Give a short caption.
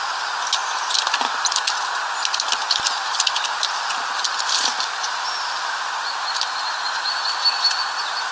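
Small birds at a plastic tray feeder: frequent sharp clicks and taps of pecking at seed.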